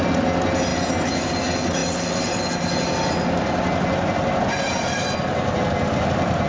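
EMD GP7u and GP9 diesel locomotives with 567-series engines running as they roll slowly past. Their wheels squeal high-pitched for a couple of seconds starting about a second in, and briefly again around five seconds.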